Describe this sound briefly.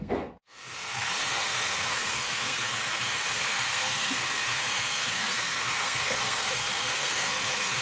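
Electric hand drill running steadily as it bores into the wooden stock of a homemade airgun.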